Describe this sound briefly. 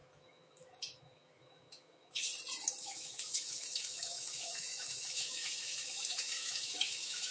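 Marinated chicken pieces deep-frying in hot oil in a kadai.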